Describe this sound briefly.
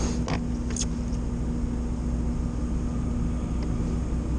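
A steady low mechanical rumble with a constant hum, broken by a few light knocks.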